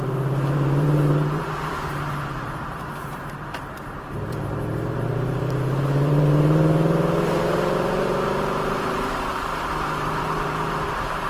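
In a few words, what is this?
vehicle engine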